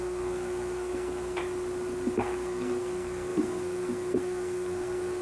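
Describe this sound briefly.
A steady hum at one pitch.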